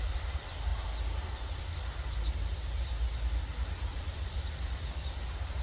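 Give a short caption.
A huge flock of starlings calling together as a dense, steady mass of chatter, over a steady low rumble.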